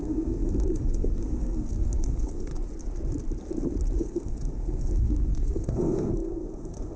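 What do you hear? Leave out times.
Underwater reef ambience heard through a submerged camera: a steady low rumbling wash of water with a fine, continuous crackle of clicks above it.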